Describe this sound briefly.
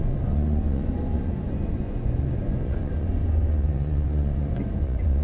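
A road vehicle driving along, a steady deep rumble of engine and road noise that swells and eases slightly.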